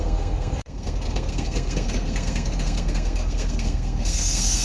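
Container freight train passing at close range: steady low rumble of the diesel locomotive and wagons running on the rails. A loud, high hiss sets in near the end.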